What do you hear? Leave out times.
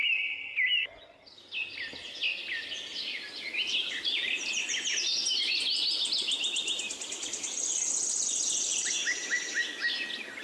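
Birds chirping and trilling steadily, with fast high trills and short repeated chirps.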